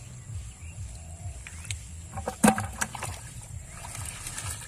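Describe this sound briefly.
Shallow muddy pond water sloshing and splashing as hands grope through it and bare feet wade, with a few sharper splashes standing out.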